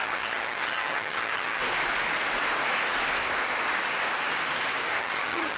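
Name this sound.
applause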